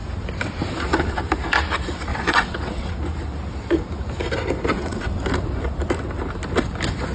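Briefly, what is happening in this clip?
Hands handling a plastic mirror housing.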